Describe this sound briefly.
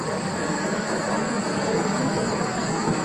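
Steady outdoor background noise: an even hiss under a constant high-pitched whine.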